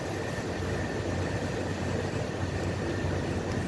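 Steady low hum and rumble of a running motor in the background, unchanging throughout, with a faint high steady tone.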